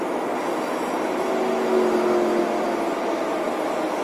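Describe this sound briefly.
Steady rushing of a fast, high river.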